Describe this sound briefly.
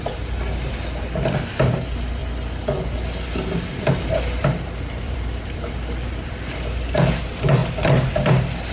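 Chicken and broccoli sizzling in a frying pan while a utensil stirs them, scraping and knocking against the pan.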